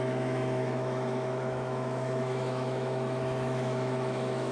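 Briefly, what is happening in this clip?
Handheld Stihl two-stroke leaf blower running steadily at a constant speed, with no rise or fall in pitch.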